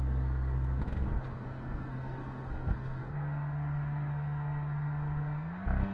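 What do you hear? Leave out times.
Audi RS 4 Avant's twin-turbo V6 engine running on the move, its steady note jumping abruptly in pitch several times.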